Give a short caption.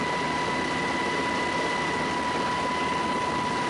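Steady aircraft engine drone with a constant high whine, heard as cabin noise aboard an aircraft filming from high overhead.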